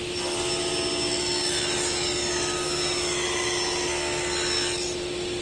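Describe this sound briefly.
Table saw running and ripping wooden cutting-board blanks, several cuts one after another over a steady motor hum.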